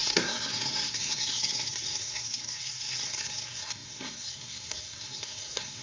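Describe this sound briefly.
Sliced onions sizzling in hot ghee in a metal pot while a spoon stirs them.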